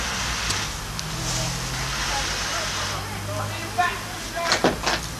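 Low steady hum and hiss with faint, indistinct voices in the background, and a few sharp clicks in the last two seconds.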